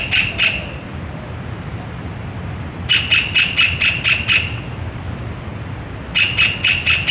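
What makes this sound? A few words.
kingfisher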